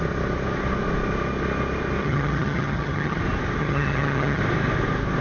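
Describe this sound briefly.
SYM Wolf 125's single-cylinder four-stroke engine running under way, heard from on the bike, with its pitch changing in steps several times.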